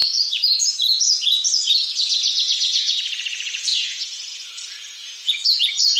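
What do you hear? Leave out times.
Birdsong.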